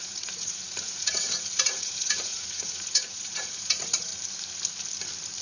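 Chopped onions, curry leaves and green chillies sizzling in hot oil with mustard and cumin seeds in a pressure cooker. A metal spoon stirs them, scraping and clicking against the pot at irregular moments.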